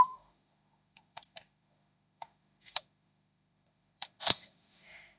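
A short chirp at the start that rises and then holds its pitch. It is followed by scattered light mechanical clicks and one sharper clack about four and a half seconds in, from handling the rifle and shooting gear.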